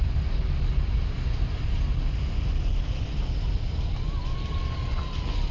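Airliner's engines at takeoff power heard from beyond the airfield: a deep, steady rumble.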